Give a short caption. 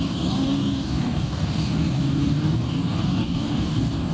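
Lifted 4x4 mud trucks' engines revving up and down as they push through water and mud.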